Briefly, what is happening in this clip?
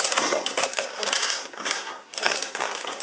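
Clear plastic clamshell blister packaging crackling and popping as it is prised open and handled.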